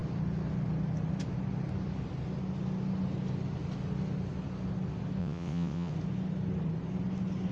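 A steady low engine drone, with a couple of faint clicks near the start.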